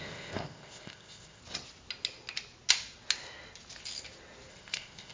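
Scattered light clicks and clinks of hand tools being handled: a ratchet with a spark plug socket on it being picked up and set in place, with the sharpest click about three seconds in.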